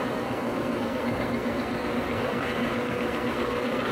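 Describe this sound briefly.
Diesel-electric locomotive engine idling steadily with an even hum.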